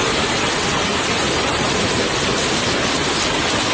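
Torrent of muddy floodwater rushing down a street: a loud, steady rush of water.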